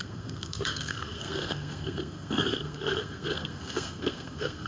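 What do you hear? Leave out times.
A person chewing and biting food close to the microphone, with irregular wet crunches.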